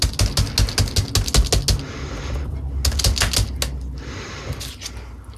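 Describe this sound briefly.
Round foam sponge dabbing paint through a plastic stencil onto crumpled packaging paper.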